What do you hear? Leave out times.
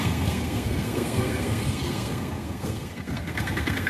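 Bus engine running as buses move through the stand.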